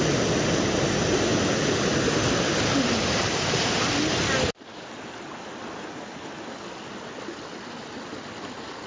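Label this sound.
river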